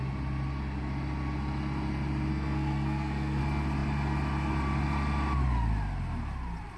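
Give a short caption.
Farm tractor's diesel engine working an implement across a field, its engine speed dropping and picking up again several times.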